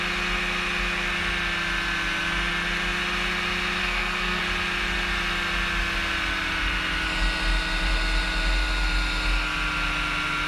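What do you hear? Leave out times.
The Rotax engine and propeller of a powered parachute running steadily in cruise, the pitch drifting slightly up and down. Wind buffets the microphone a few times.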